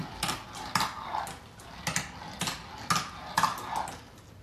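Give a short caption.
Toy cars clattering down a zigzag car ramp toy.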